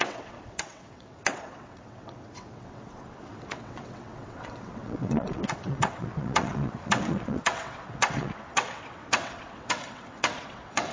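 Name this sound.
hammer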